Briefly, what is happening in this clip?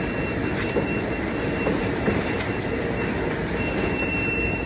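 Steady, loud din of warehouse conveyors and packing machinery running, with a constant hum and a few sharp clacks.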